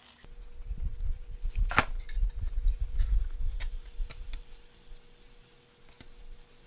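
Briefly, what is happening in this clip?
Metal parts of a KT100 two-stroke kart engine clinking and knocking as they are handled and fitted by hand on a workbench, with scattered sharp taps.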